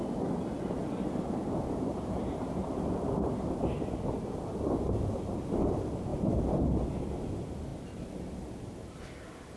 "Evening with storm, dog and rain in the time of COVID19" Soundscape
Chapter LXXVIî of Ascolto il tuo cuore, città. I listen to your heart, city
Friday May 15th 2020. Fixed position on an internal terrace at San Salvario district Turin, sixty six days after (but day twelve of Phase II) emergency disposition due to the epidemic of COVID19.
Start at 8:43 p.m. end at 9:20 p.m. duration of recording 36’53”